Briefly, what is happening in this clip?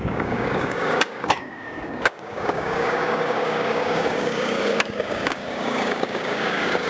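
Skateboard wheels rolling over a concrete skatepark, broken by about five sharp clacks as the board pops and lands on tricks.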